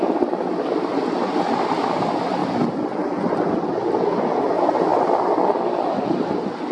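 Steady rushing of wind over the microphone of a camera mounted on a Mil Mi-8 helicopter in flight, mixed with the helicopter's own running noise.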